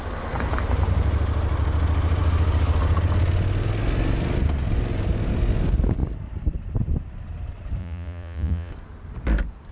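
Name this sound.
motorcycle engine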